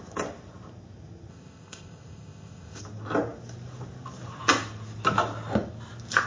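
Plastic front grille and its retaining clips on a '97 Nissan Maxima being pried and worked loose by hand with a tool. A string of short plastic clicks and knocks, busiest in the second half.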